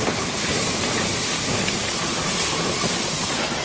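Wind blowing across the microphone: a steady, loud, rough rushing noise that stops suddenly at the end.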